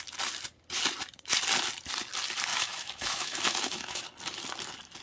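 Thin crinkly plastic accessory bag rustling and crackling as hands open it and rummage through it, with a couple of brief pauses about half a second in.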